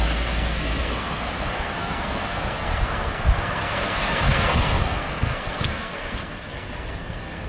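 Small waves washing onto a sandy beach, with wind rumbling on the microphone; the wash swells up about halfway through, along with a couple of low wind thumps.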